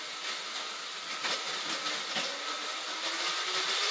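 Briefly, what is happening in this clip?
GNG mid-drive e-bike conversion motor running and driving the bike's drivetrain.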